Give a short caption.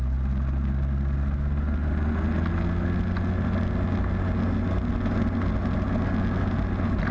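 Pioneer Flightstar ultralight's engine and propeller running steadily at low taxi power.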